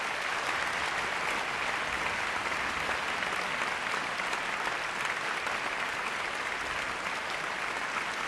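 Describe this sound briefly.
Concert-hall audience applauding, starting all at once and holding steady.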